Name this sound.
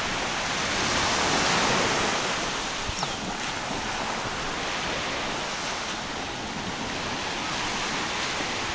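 ocean waves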